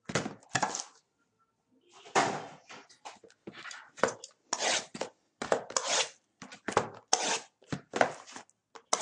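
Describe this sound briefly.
Packaging of a sealed trading-card box being torn and crinkled open by hand, in a run of irregular ripping and rustling with a couple of short pauses.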